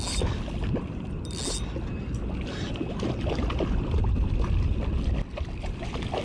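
Water splashing and slapping as a hooked jack crevalle thrashes at the surface in the shallows at the bank, over small waves lapping, with a gust of wind rumbling on the microphone about four seconds in.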